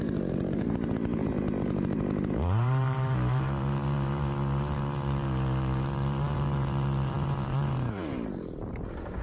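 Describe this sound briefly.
Chainsaw cutting a teak trunk.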